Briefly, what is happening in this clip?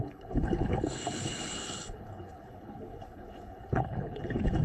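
Scuba diver breathing through a regulator underwater.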